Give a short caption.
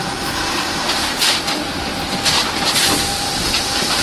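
Nagoya Municipal Subway train running between stations, heard from inside the car: a steady rumble of wheels on rail with irregular clicks and knocks from the track.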